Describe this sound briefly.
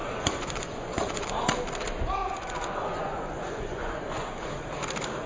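Boxing-hall crowd voices and shouting.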